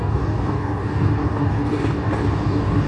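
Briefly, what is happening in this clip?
CN diesel freight locomotive approaching and passing close, its engine running with a steady low drone that grows slowly louder.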